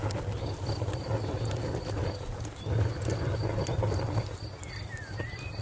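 Wood fire crackling: scattered sharp pops and snaps over a steady low rumble.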